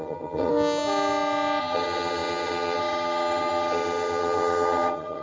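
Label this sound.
train horn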